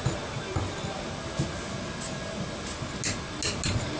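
Outside micrometer's ratchet stop clicking as the thimble is turned down onto a piston's thrust face to measure it. A few faint handling clicks come first, then four sharp clicks in just over a second near the end.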